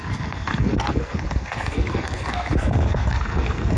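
Children's inline skates rolling and clacking irregularly on a concrete court, with children's voices in the background.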